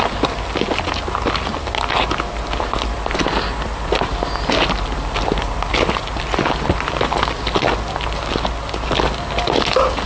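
Footsteps on a dry dirt trail strewn with small stones and pine litter, an uneven walking pace of about two steps a second.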